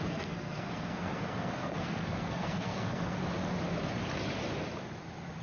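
Outdoor waterside noise: wind rushing over the microphone and water lapping, with a steady low engine hum underneath. The hum fades and the whole sound drops a little about four and a half seconds in.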